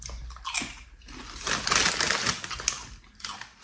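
Crunching bites and chewing of a light, crispy puffed cracker chip, the crackling densest through the middle.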